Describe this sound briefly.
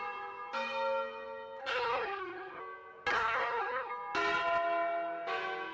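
Church tower bells rung in a solemn concerto: about ten single strokes on bells of different pitches, unevenly spaced as a tune, each ringing on and slowly fading.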